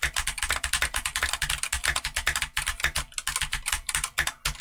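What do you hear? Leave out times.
Risophy PC395 full-size mechanical keyboard with linear Outemu Red switches and OEM-profile ABS keycaps, typed on quickly and continuously.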